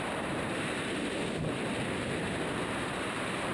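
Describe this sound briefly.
Freefall airflow buffeting a wingsuit flyer's body-mounted camera microphone.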